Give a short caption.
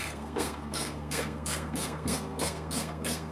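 Hand tool working at the joint between a plastic bumper cover and a car's fender: a few separate knocks.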